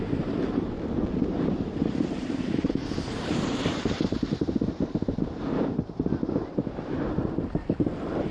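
Wind buffeting the microphone while skiing downhill: a steady rumble full of rapid crackles, with a brief higher hiss about two and a half to three and a half seconds in.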